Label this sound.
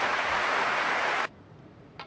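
audience applause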